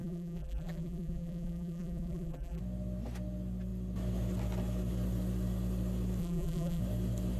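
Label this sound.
sewing machine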